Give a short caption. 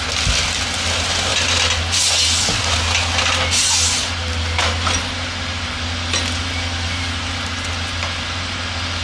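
A machine hums steadily.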